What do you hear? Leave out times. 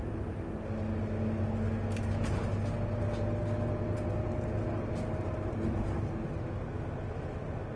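Inside a moving Scania K230UB bus: the Scania DC9 diesel running under load, with the ZF Ecomat automatic gearbox howling at a pitch that rises and falls as the bus speeds up and slows.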